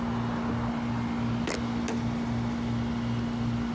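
A steady low mechanical hum with a faint regular pulsing in it, and two light clicks about half a second apart near the middle.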